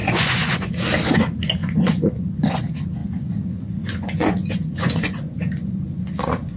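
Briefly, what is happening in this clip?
A dog eating soft home-cooked food out of a plastic tub.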